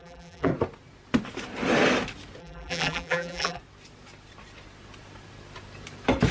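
Cardboard shipping carton being handled on a workbench: scattered knocks and taps, a short scraping rub about one and a half seconds in, and a louder knock near the end.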